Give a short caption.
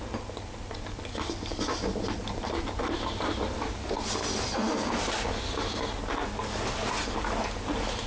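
A person biting into and chewing a chocolate marshmallow teacake: the dark chocolate shell and biscuit base crack and crunch in irregular small clicks, with soft mouth noises between.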